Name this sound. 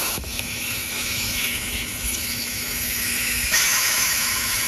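air venturi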